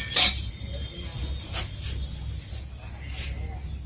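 Two sharp knocks with a short metallic ring, about half a second apart, followed by faint, scattered bird chirps.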